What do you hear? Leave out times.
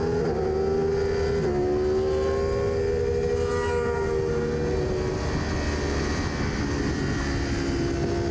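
Superbike engine at high revs on track, heard on board over rushing air.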